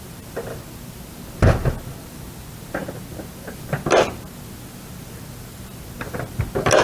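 Rear ramp door of a Forest River Wolf Pup 17RP toy hauler being shut: a heavy thud about one and a half seconds in as the ramp closes against the trailer, then two sharp clacks, one midway and a louder one near the end, as its latches are fastened.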